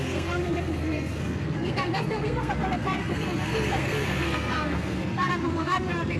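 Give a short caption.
Street traffic with a vehicle engine running and a horn honking, under people talking, mostly one woman's voice close to the microphones.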